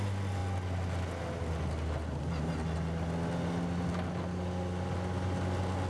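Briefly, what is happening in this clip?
Formula Ford single-seater's engine running hard, heard from onboard the car.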